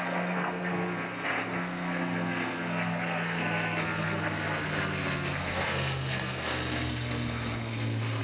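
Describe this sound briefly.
Supermarine Spitfire LF IX's Rolls-Royce Merlin V12 engine running loud as the aircraft flies past overhead, its drone falling in pitch as it passes.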